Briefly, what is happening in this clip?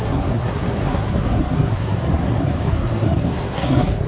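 Heavy wind buffeting on the microphone of a camera moving along a road, a steady low rumble.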